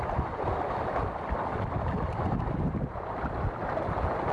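Wind buffeting the microphone over open sea: a steady, loud, fluttering rumble with no distinct events.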